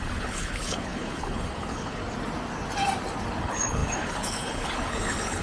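City street background: a steady low rumble of traffic, with a few faint clicks and some brief high-pitched chirps around the middle.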